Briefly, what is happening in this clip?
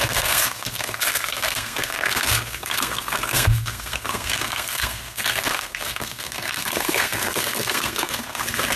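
Padded kraft-paper mailer being torn open and crinkled by hand.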